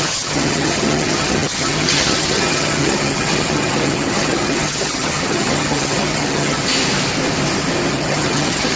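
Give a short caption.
Steady, loud machine-shop noise with a constant high hiss from an automatic hydraulic and pneumatic square-tube bending machine at work.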